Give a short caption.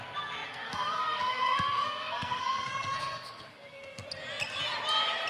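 A basketball being dribbled on a hardwood court, a run of short bounces, with voices of players and crowd in the arena over it.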